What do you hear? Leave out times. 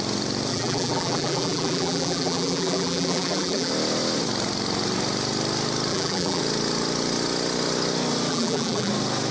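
Harley-Davidson V-twin motorcycle engine running while the bike is ridden on a stationary Jumpstart roller stand.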